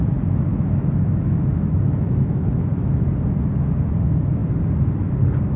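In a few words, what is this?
diesel locomotive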